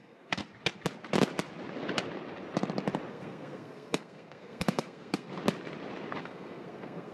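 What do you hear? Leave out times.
Fireworks display.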